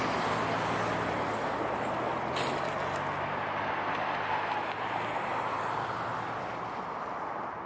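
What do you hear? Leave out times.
A Boeing 777's twin jet engines on final approach and landing.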